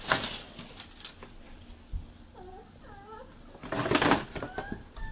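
A cat giving two short, whiny mews about halfway through, then faint higher calls near the end. There is a louder burst of rustling around four seconds in.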